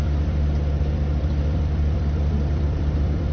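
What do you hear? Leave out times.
Volvo B7R coach's diesel engine running as the coach drives, heard from inside the passenger cabin as a steady low drone.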